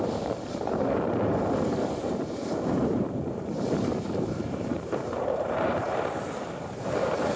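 Wind buffeting the microphone on a sailing yacht under way, in uneven gusts, with the rush of sea water along the hull beneath it.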